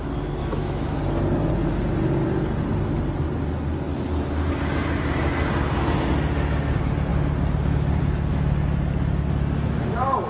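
Mercedes-Benz SLS AMG's 6.2-litre V8 running with a low, steady rumble. About five seconds in, the car drives past close by, and the engine and tyre noise swells and then fades.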